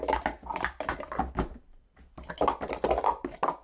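Speed Stacks plastic sport-stacking cups being stacked up and down at speed: a fast, dense run of light plastic clacks, with a short pause about two seconds in.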